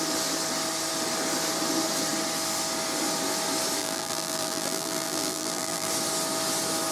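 Karcher X-Series 2000 psi electric pressure washer running and spraying: a steady water hiss over an even motor whine, cutting off suddenly near the end.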